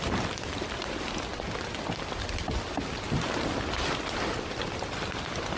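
Rain falling in a forest: a steady soft hiss with many scattered drops tapping, a few of them sharper and louder.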